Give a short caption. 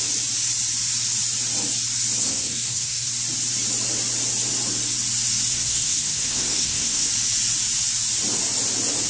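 Gravity-feed paint spray gun hissing steadily as compressed air atomises paint onto tractor sheet metal.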